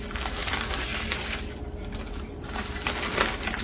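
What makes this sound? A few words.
plastic bag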